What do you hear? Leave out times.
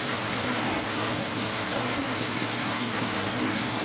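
Paper bag making machine running at speed: a steady mechanical din with a constant low hum as rollers and belts feed the paper bag tubes through.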